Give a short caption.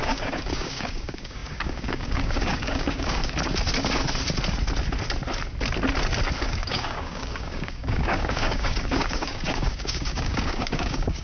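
YT Capra enduro mountain bike descending fast over rocks and leaf litter: tyres crunching on stones and the bike clattering with every hit, over a steady low wind rumble.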